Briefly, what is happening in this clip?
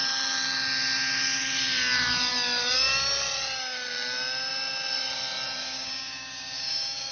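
Align T-Rex 600 nitro RC helicopter in flight.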